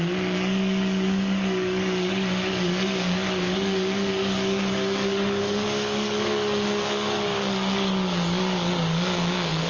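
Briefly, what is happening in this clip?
Dodge Ram pickup's diesel engine running flat out under full load while dragging a weight-transfer sled in a truck pull.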